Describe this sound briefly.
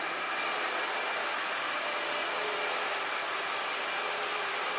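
Loud, steady whooshing noise of a motor-driven blower, with faint steady whining tones in it.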